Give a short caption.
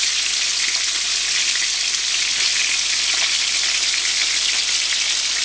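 Crucian carp being scaled by hand over a plastic cutting board: faint, irregular scraping and clicking.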